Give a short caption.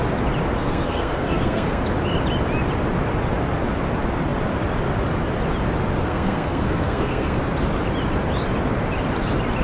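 Steady rushing noise with faint, short high chirps scattered through it.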